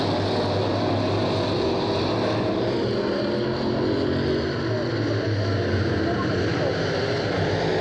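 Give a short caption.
A field of 602 Sportsman dirt-track race cars, each with a GM 602 crate V8, running hard around a dirt oval. The engine notes rise and fall steadily as the cars power through the turns and pass the grandstand.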